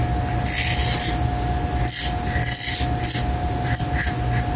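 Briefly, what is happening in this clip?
Short, faint scrapes of a double-edge safety razor cutting lathered stubble on the neck, a series of irregular strokes.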